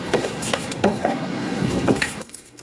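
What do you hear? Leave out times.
Car keys jangling on a key ring with sharp metallic clicks as a key unlocks the car door. After a quieter stretch, more clicks follow as the key goes into the ignition.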